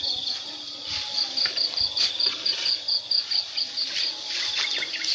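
Insects chirping in an even, high-pitched pulse, about four chirps a second, with a steadier trill beneath it. Faint footsteps and rustling through grass come in now and then.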